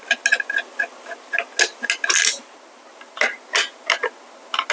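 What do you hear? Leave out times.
A magnetic screwdriver clicking and ticking as it turns a screw out of the base of a DF64 coffee grinder.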